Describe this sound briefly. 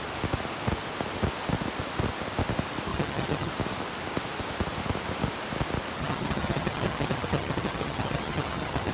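Steady hiss with dense, irregular crackling, like static.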